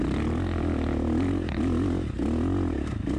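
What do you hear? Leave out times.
2019 KTM 450 dirt bike's single-cylinder four-stroke engine running at trail speed.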